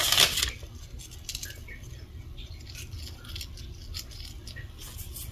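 Hands working black salt into a ball of tofu cheese dough on parchment paper: a short scratchy rustle at the start, then faint light handling noises.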